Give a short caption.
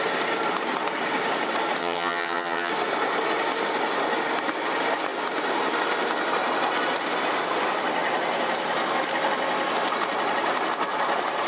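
A 7.5-inch gauge box cab locomotive running along track: a steady rapid mechanical clatter of wheels and running gear, with a thin drive whine that slowly rises in pitch as it gathers speed.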